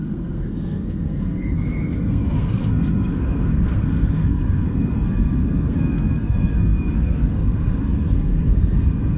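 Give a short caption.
Jet airliner's turbofan engines spooling up for the takeoff roll, heard from the cabin beside the wing.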